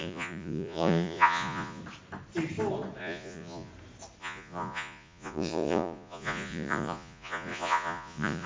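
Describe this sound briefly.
Table tennis ball hit back and forth in rallies: quick, irregular sharp clicks of the ball off the bats and the table top, with voices talking in the background.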